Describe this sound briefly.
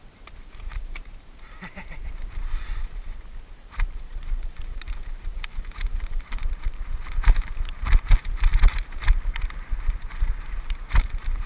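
Mountain bike rolling downhill over a bumpy grass trail: tyres swishing through the grass while the bike knocks and rattles over the bumps.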